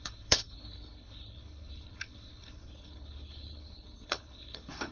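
An egg cracked against the rim of a glass mixing bowl: a few sharp knocks, the loudest about half a second in, with more clicks a little after four seconds and near the end as the shell is handled.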